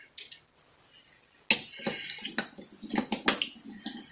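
Plastic Lego bricks of a brick-built robot figure clicking and knocking as it is handled: one small click about half a second in, then a quick series of sharp clicks from about two seconds in.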